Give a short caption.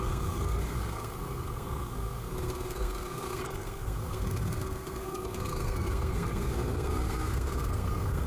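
Yamaha DT125LC YPVS single-cylinder two-stroke engine running at a fairly steady engine speed under way, its pitch wavering slightly with the throttle, over a low rumble.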